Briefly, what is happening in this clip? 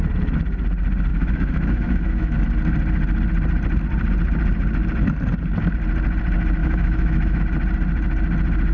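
Supermileage vehicle driving steadily, its small engine running under loud wind rumble and road noise on the body-mounted camera.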